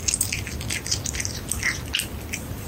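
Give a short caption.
A kitten eating liverwurst, a run of quick wet clicks and smacks from its chewing and licking.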